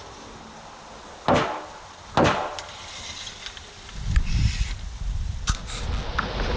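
Two sharp knocks on wooden framing lumber, about a second apart. About three and a half seconds in, a low wind rumble on the microphone rises.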